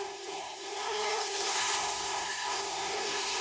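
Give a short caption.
Hubsan H107C+ mini quadcopter's motors and propellers whining in flight, the pitch wavering up and down as the throttle changes while it manoeuvres. It gets louder.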